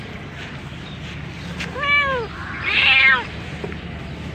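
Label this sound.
cat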